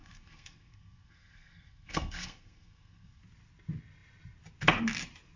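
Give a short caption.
Kitchen knife slicing through a zucchini, each cut ending in a short knock on the cutting surface; about half a dozen separate, unevenly spaced cuts.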